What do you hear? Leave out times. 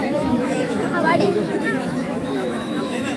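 Crowd of spectators chattering: many overlapping voices at once.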